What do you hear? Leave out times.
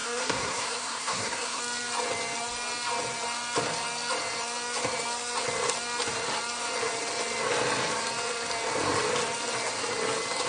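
Handheld immersion blender running in a pot, puréeing cauliflower soup. Its motor whine wavers up and down in pitch as it works through the soup, with occasional knocks.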